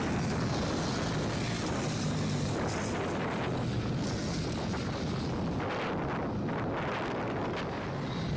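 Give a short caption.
Steady rumble of wind buffeting the microphone, mixed with small dirt-bike engines running in the distance.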